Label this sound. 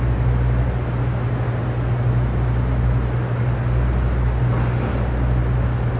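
hum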